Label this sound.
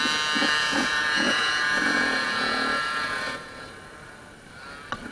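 motorcycle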